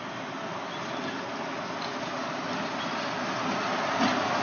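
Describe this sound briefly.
Seibu 8500 series rubber-tyred people-mover train running along its concrete guideway toward the listener. Its running noise grows steadily louder as it approaches and passes close underneath.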